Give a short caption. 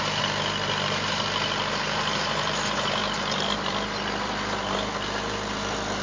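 Heavy diesel engines of earth-moving machines running steadily.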